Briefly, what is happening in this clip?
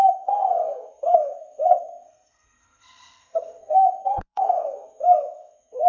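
Spotted dove (tekukur) cooing: four phrases of four or five repeated coos each.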